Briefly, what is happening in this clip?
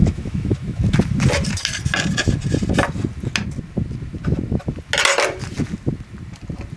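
Plywood drawer fronts handled and set in place, with wooden knocks and rubbing.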